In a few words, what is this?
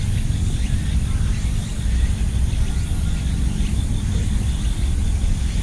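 insects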